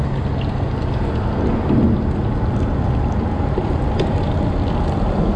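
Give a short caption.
Fish deep-frying in a pot of hot oil on a portable propane camp stove: a steady sizzle.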